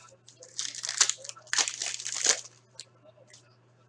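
Foil trading-card pack wrapper being torn open and crinkled, in two rustling bursts about a second and two seconds in, followed by a few light clicks of cards being handled.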